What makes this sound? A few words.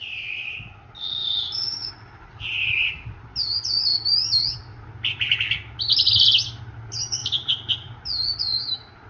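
songbird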